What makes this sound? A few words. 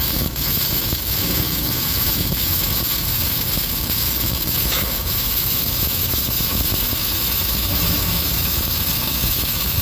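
MIG welder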